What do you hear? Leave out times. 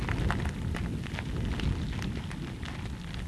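Wind buffeting the microphone.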